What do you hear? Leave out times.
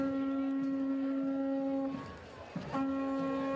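A boat's horn sounds three blasts at one steady pitch: a short one.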